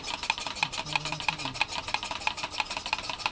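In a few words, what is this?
machine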